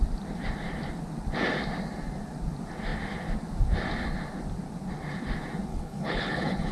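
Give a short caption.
A climber's faint breathing close to the microphone.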